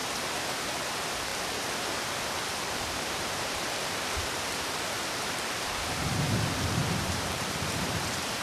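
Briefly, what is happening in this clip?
Heavy downpour: a dense, steady hiss of rain pelting a flooded pavement.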